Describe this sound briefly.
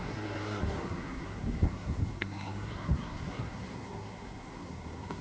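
Steady low hum of an idling car engine.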